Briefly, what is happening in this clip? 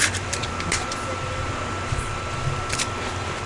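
Trading cards and card packs being handled on a table.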